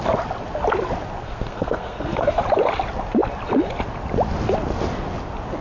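Lake water gurgling and sloshing around a camera held at the surface, with a run of quick plops and small splashes that are busiest in the middle, over a low rumble.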